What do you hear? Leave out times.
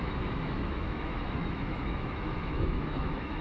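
Cabin noise of an electric commuter train running along the track: a steady rumble of wheels and running gear, with faint whining tones higher up.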